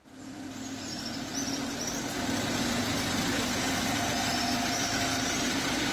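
A vehicle engine running at a steady idle-like hum with street rumble, fading in over the first second or so. A few faint high chirps sound now and then.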